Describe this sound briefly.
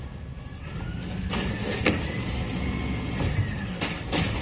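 Garbage truck's diesel engine running as it pulls slowly forward, its pitch rising and falling as it revs.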